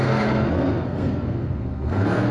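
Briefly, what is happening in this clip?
Monster truck's supercharged V8 revving up and down, swelling loud several times in a row.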